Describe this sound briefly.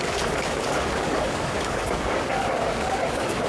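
Rain falling steadily, an even patter with scattered sharp taps of drops.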